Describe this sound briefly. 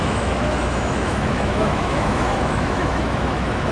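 Steady city street traffic noise: a dense mix of vehicle engines running, with no siren sounding.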